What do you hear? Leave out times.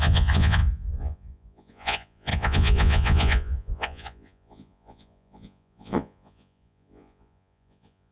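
Computer keyboard typing: rapid key clicks in four bursts with short pauses between them.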